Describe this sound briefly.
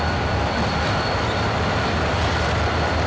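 Diesel locomotive running steadily while freight cars roll past on the next track, with a faint steady whine and occasional clicks from the wheels.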